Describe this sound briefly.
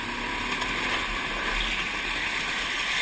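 Go-kart engine running at speed, with wind rush over a helmet-mounted camera.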